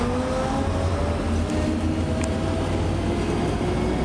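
Bus engine and transmission heard from inside the cabin while the bus gets moving: a low rumble under a whine that climbs in pitch, drops back about two and a half seconds in as it shifts gear, and climbs again.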